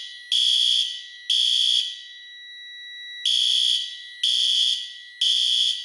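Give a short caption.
System Sensor SpectrAlert Advance horns, set to low volume, sounding the temporal-three evacuation pattern.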